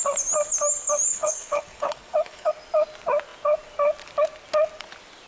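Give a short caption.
A wild turkey hen yelping.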